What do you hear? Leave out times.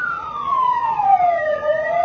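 An emergency-vehicle siren wailing.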